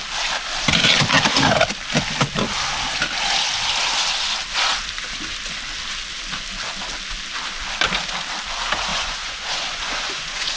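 A steel shovel scraping and scooping wet cement mortar, a gritty rasping that is loudest in a cluster of strokes about half a second in. A single sharp knock comes about seven and a half seconds in.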